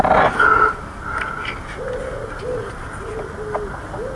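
A brief clatter near the start, then a pigeon cooing over and over in the background, a run of short, low, rounded notes.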